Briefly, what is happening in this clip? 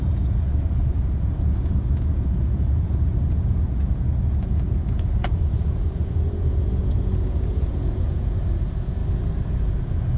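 Steady low rumble of a car driving in city traffic, heard from inside the cabin: engine and tyre noise.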